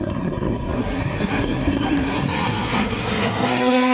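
Small racing car's engine running hard at high revs as it climbs past, its note holding steady and edging slightly higher.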